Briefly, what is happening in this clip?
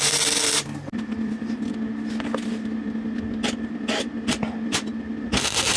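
Gasless MIG welder arc crackling as it welds steel tube into a motorcycle sub-frame.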